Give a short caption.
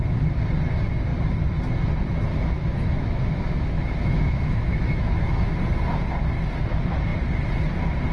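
Running noise inside the lower-deck cabin of an E4 Series MAX Shinkansen at speed.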